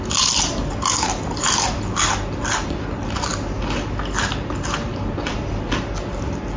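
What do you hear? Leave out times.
Close-miked biting and chewing of crunchy food.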